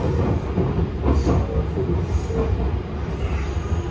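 Tobu 10080/10050-series electric commuter train running, heard from inside a passenger car: a steady low rumble of wheels on rails, with a short clatter about a second in.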